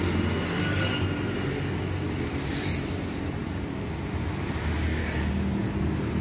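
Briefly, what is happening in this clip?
Steady roadside traffic from passing cars and motorbikes.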